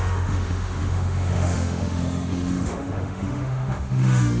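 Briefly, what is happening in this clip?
Motor vehicle engines running, a steady low hum whose pitch shifts in steps several times, with vehicles passing on the highway.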